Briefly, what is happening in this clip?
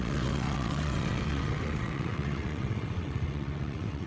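A motor vehicle passing by on the road.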